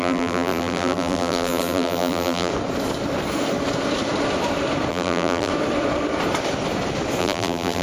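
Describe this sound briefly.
Vintage Low-V subway car running along elevated track, a steady loud rumble with wheels clacking over the rail joints.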